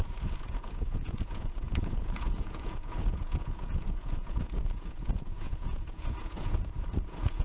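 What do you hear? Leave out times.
Bicycle rolling over a gravel trail, heard through a bike-mounted camera: a steady rumble of tyres on loose gravel with rapid rattling knocks from the jolting, and wind buffeting the microphone.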